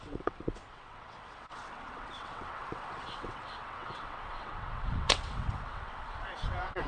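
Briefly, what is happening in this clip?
Air rifle fired at an iguana.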